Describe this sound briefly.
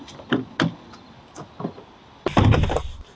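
Quick footsteps on asphalt.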